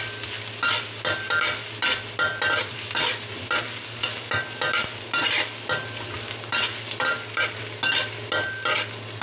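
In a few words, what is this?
stirring spoon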